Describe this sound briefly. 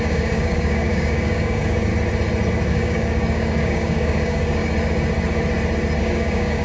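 A steady, unchanging mechanical hum with several fixed tones, over an even hiss.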